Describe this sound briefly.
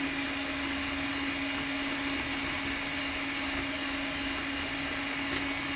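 Old electric hand mixer, at least 40 years old, whipping cream in a plastic mixing bowl, its motor running with a steady hum.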